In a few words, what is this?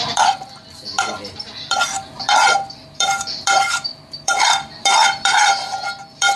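pan and spoon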